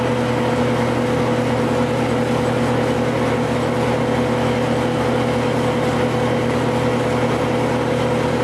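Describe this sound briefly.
GM TDH-5303 transit bus's Detroit Diesel two-stroke diesel engine running at an even engine speed with a steady pitch.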